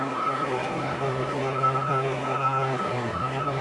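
Scissor lift's motor running steadily with a low hum and a thin high whine, then cutting off abruptly near the end.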